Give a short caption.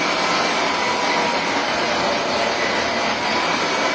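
Steady noise of running machinery, like an engine or motor at constant speed.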